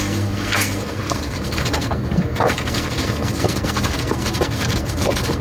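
Hands squeezing and kneading minced lamb and beef in an enamel bowl: irregular wet squelches and soft slaps, the loudest about two and a half seconds in.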